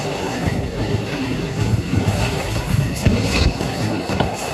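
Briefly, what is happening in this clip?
Passenger train passing at speed, its wheels rumbling steadily.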